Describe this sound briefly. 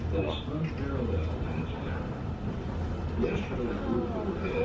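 Inside a Lookout Mountain Incline Railway car as it runs down the track: the car's steady low running rumble, with people's voices talking over it.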